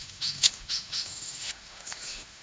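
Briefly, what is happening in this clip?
Wet chewing and slurping of watermelon, a run of short, sharp mouth clicks and pops with a few louder ones, over a constant background of birds chirping and insects.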